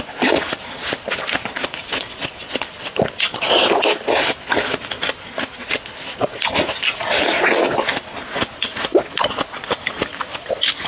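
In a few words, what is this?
eating watermelon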